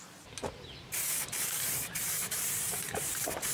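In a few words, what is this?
spray can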